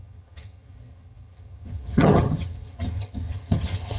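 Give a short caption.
A screwdriver scraping and knocking against the leadscrew shaft and gear housing of a Sajo milling machine table during disassembly.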